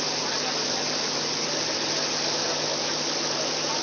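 Loud, steady din of a dense street crowd, with a continuous low engine-like hum underneath and no distinct single event.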